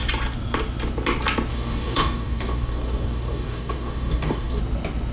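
Irregular light clicks and ticks of a hand screwdriver turning a small stainless screw through a metal mailbox number tag into a pine hive body, with one sharper click midway and fainter ticks after it.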